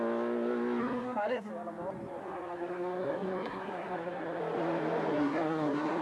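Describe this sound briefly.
Rally cars driven hard through bends one after another, engines revving, pitch climbing and dropping through the gear changes.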